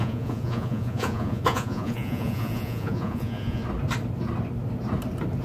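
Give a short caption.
Scattered metallic clicks and clinks from a 5/8 wrench being handled and fitted onto the circulating pump's flange bolts, over a steady low hum.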